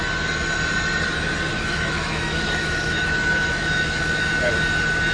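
Heavy engine-driven machinery running steadily and loudly, a low hum under a constant high whine.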